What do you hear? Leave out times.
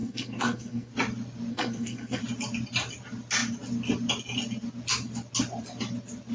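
A person chewing a bite of frosted cookie with the mouth closed: soft irregular mouth clicks and smacks, a few sharper than the rest.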